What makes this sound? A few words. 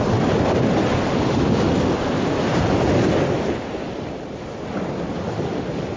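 ocean waves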